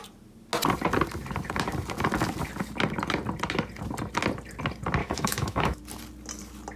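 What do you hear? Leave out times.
Dishes and cutlery clinking and clattering.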